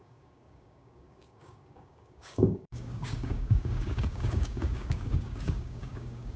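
A caique parrot scrambling and flapping on a couch: irregular soft thumps and scuffs over a steady low hum. Before that, the sound is fairly quiet with faint clicks, and there is one brief louder sound a little before two and a half seconds in.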